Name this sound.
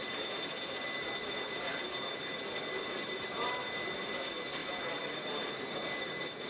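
electric bell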